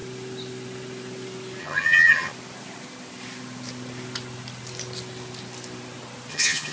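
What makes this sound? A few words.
cat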